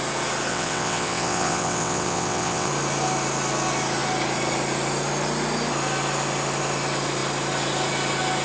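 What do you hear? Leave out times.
Wood-Mizer LT15 WIDE band sawmill running, its band blade crosscutting through an upright red cedar log to slice off a round cookie: a steady engine hum under the hiss of the blade in the wood.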